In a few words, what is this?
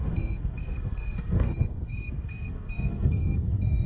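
variometer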